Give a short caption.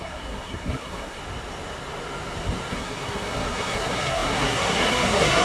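Diesel-hauled freight train approaching and passing.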